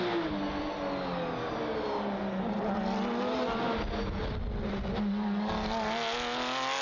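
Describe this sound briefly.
Porsche 991.2 911 RSR race car's 4.0-litre flat-six with open exhaust, very loud.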